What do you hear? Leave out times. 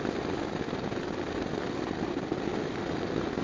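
Suzuki Sixteen scooter under way.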